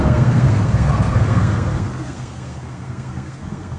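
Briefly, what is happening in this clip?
Speedboat engine running with a low rumble.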